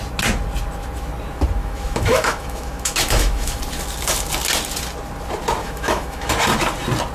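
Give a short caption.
Gloved hands handling a trading-card hobby box and its plastic shrink wrap.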